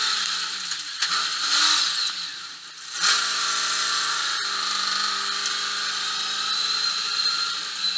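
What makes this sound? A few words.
truck engine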